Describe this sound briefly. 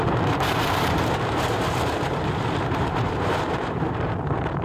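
Storm wind at gale force 10, gusting 11, blasting across the microphone: a steady, heavy rushing and buffeting, strongest in the low end, that never lets up.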